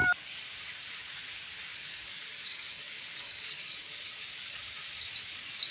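A child's long, drawn-out yell on one held pitch, cut off about half a second in. After it come faint, high, short chirps repeating about twice a second, and a single soft knock near the end.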